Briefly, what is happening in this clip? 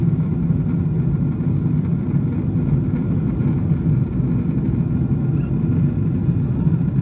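Steady drone of an airliner cabin in flight: engine and airflow noise, mostly low, with faint steady tones above it.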